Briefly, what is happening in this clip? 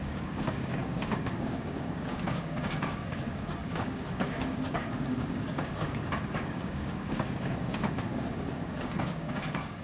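Model train running along the track, with a steady low hum and regular clicking over the rail joints.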